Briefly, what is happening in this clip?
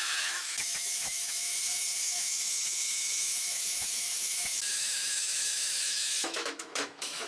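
Abrasive cut-off saw's disc grinding through square metal tubing: a harsh, steady scraping noise with a whine that wavers as the disc bites.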